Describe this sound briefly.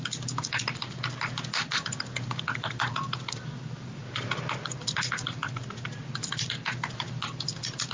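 Foam sponge dabbing paint onto small wooden sign boards.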